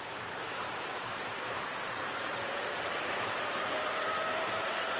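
Tatra tram approaching on street track. Its rolling noise grows steadily louder, and a whine comes in about halfway through and strengthens towards the end, over the noise of passing road traffic.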